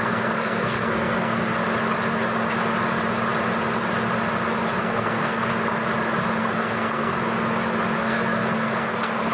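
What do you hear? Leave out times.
Steady drone of restaurant kitchen machinery: an even rush with a constant low hum.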